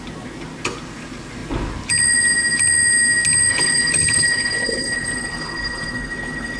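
Antique c.1855 French Vincent mantel clock striking the hour on its bell, set off by moving the minute hand to twelve. There is a sharp click about half a second in, then four strikes about two-thirds of a second apart, and the ringing dies away slowly after the last.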